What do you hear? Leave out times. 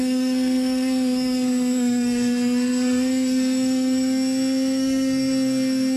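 TBS Discovery Pro quadcopter's electric motors and propellers humming steadily, heard from its onboard camera.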